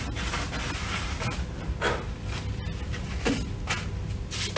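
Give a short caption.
Gloved hands rustling and handling things.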